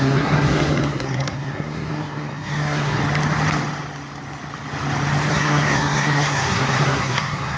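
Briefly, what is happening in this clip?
Jet ski engine running steadily at speed, with the rush of water spray and wind as it crosses open water.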